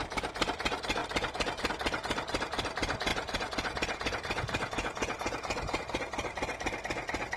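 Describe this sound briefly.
Field Marshal single-cylinder diesel engine running steadily with a rapid, even beat, driving a belt-driven centrifugal water pump. A few louder single knocks stand out now and then.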